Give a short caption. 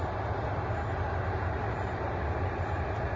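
Airport ambience: a steady, even low rumble that holds at one level throughout.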